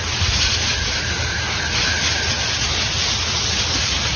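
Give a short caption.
Fine spray of water hissing steadily as it mists down over garden plants.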